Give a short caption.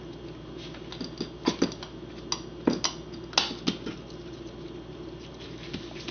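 A corgi working an egg with its mouth on the floor: scattered light taps and clicks of the eggshell against teeth and floor, coming in a few short clusters. A steady low hum runs underneath.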